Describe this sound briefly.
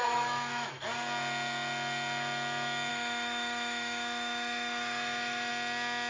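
Electric stick blender motor running in a bowl of liquid soap batter, blending it toward a cake-batter thickness.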